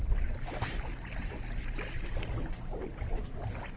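Wind rumbling on the microphone and water against a small boat's hull, with scattered short knocks.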